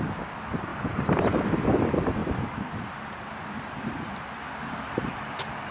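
Wind buffeting a handheld camera's microphone outdoors: a steady hiss with irregular low rumbling gusts, strongest about one and a half seconds in.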